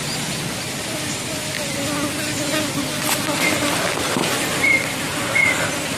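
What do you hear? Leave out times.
A flying insect drones faintly near the microphone. It gives way to the handling of a fishing rod and reel being wound in on a hooked fish: sharp clicks and knocks.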